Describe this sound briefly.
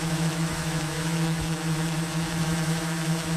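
Drone's electric motors and propellers running with a steady buzzing hum.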